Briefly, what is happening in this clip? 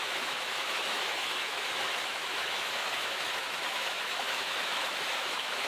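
Small forest stream splashing down a short rocky cascade: a steady rush of running water that holds even throughout.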